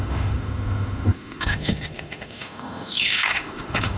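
A Panini sticker being peeled off its paper backing: a soft tearing hiss lasting about two seconds, starting a little over a second in.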